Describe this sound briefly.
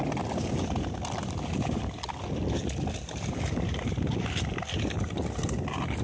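Long-distance touring skates scraping and gliding on clear natural ice, stroke after stroke in an uneven rhythm.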